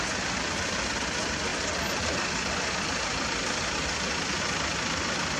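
Diesel truck engines idling steadily, a dense rumble that holds level throughout.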